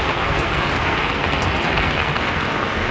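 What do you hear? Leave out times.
Steady rain falling on a surface.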